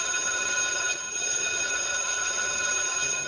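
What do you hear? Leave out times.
A bell rings loudly and steadily with many high pitches sounding together, starts suddenly.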